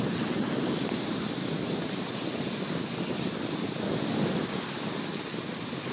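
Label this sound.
wind noise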